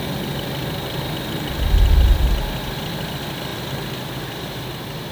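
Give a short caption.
Farm tractor engine running as it tows a loaded silage trailer along a dirt track.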